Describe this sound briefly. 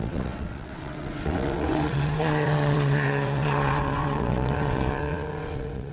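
Rally cars' engines revving hard on a tarmac special stage as they accelerate out of a hairpin, the note stepping up and down through gear changes.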